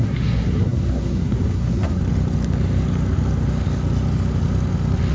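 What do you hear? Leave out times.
Motorcycle riding sound: the Yamaha Tracer 900 GT's engine running under a steady low rumble.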